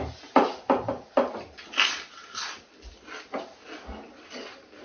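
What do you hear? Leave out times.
Pringles crisps being crunched and chewed.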